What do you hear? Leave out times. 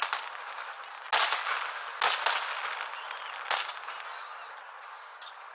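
Aerial fireworks exploding.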